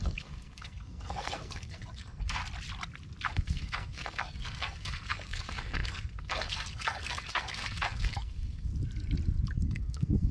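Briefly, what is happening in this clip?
Water and wet mud being stirred.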